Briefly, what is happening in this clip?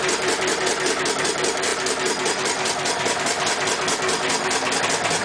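Lister CS single-cylinder stationary diesel engine running steadily, with a rapid, even clatter.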